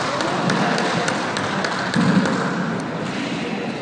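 Scattered light taps on a hardwood handball court with low voices, the sounds echoing between the court's walls.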